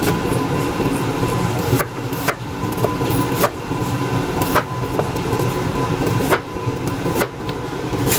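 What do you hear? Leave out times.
Kitchen knife slicing garlic cloves on a cutting board.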